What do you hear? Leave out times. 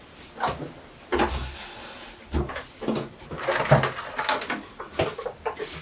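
Tableware being cleared from a wooden table: a ceramic plate, spoon and small dish clinking and knocking as they are gathered onto a tray and lifted away.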